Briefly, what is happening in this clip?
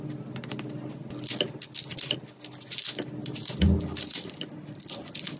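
Kitchen food-prep sounds: raw chicken strips being handled and mixed in a ceramic bowl.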